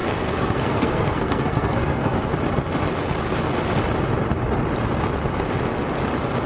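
Steady, loud rumbling noise with faint scattered crackles, cutting off abruptly at the end.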